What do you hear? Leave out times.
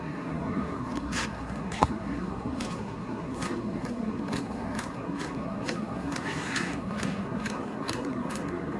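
Long-handled manual hedge shears snipping through the leafy stems of a clipped creeper bush.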